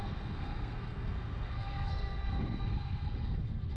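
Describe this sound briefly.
Wind rumbling on the camera microphone while riding a seated electric scooter, with a faint steady whine that shifts slightly in pitch over it.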